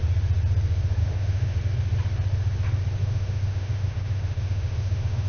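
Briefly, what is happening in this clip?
Steady low hum with nothing else distinct over it.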